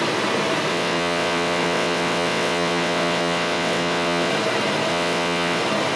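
Steady mechanical whir and hiss with a faint constant hum, like a running fan.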